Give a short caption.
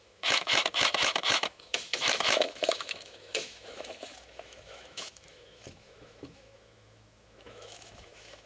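Airsoft electric rifle firing several short full-auto bursts of rapid clicks.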